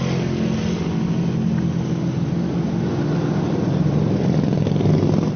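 A motor vehicle engine running close by with some revving, loud and steady, swelling near the end before easing off.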